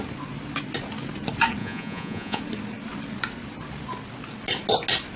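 A metal fork clicking and clinking against a ceramic plate while pancakes are cut. Light scattered clicks come about once a second, then three sharper clinks in quick succession near the end.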